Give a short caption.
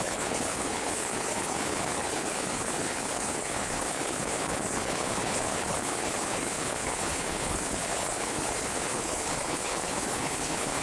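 Heavy rain falling steadily on foliage and a paved lane: a dense, even hiss of drops that holds unchanged throughout.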